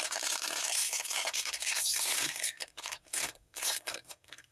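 A crinkly Cheetos chip bag being torn open: dense crackling and tearing for about two and a half seconds, then a few separate crinkles that die away.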